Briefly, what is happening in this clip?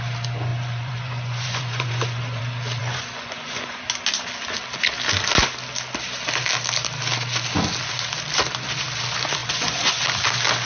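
Black bubble-wrap packaging crinkling and crackling as hands pull it open. It brings sharp crackles and clicks.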